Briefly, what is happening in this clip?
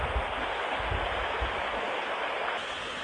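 Steady outdoor background hiss with no distinct events.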